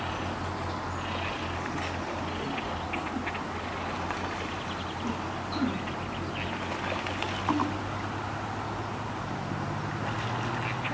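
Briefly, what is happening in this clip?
A steady low hum, like a distant engine.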